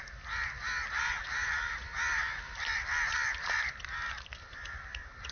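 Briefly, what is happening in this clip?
A flock of birds giving harsh, repeated calls almost without pause, many of them overlapping.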